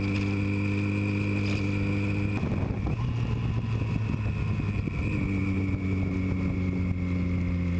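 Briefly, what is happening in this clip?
Motorcycle engine running at road speed.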